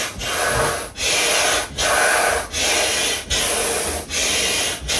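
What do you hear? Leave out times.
Yellow hand air pump being worked up and down to inflate an orange vinyl dinosaur sprinkler.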